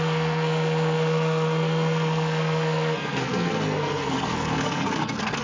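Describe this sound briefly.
A Four Winns boat's sterndrive inboard engine running out of the water on a garden-hose water feed, its propeller spinning in the air.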